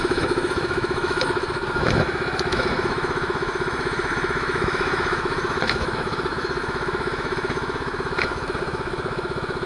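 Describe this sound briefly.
Mini bike's 212 cc single-cylinder four-stroke engine running steadily while riding along.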